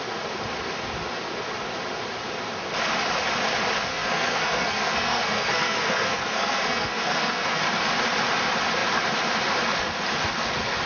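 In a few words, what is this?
stream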